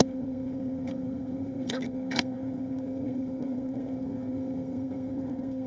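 A steady low hum, with a few sharp clicks and taps as a hot glue gun is pressed to the wire stem and crocheted yarn is wound around it. The loudest click comes just after the start, and another about two seconds in.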